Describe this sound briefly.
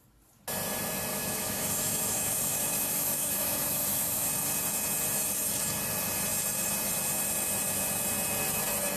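Small wood lathe running with a steady hum while sandpaper rubs on the spinning wooden pen blank; the hiss of the paper comes and goes with each pass.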